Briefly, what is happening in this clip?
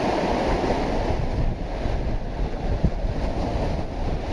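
Sea surf breaking and washing up the beach, with wind buffeting the microphone.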